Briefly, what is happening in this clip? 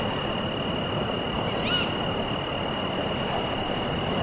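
Night-time seashore ambience: a steady high-pitched insect drone.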